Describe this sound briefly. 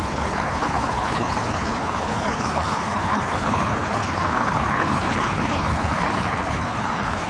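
Steady city traffic noise: cars running along a wet street, their tyres hissing on the road.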